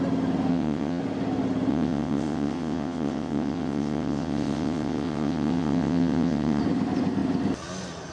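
An engine idling steadily, a low even hum that stops abruptly about seven and a half seconds in.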